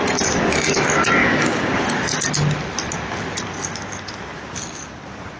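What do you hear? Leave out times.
Handling noise close to the microphone: scattered clicks and light knocks.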